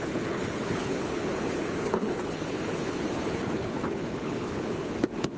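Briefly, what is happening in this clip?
A steady rush of surf.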